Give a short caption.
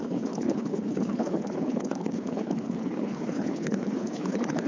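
Bicycle rolling along an asphalt road: a steady rush of tyre and wind noise on the microphone.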